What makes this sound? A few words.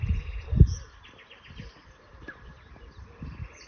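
bird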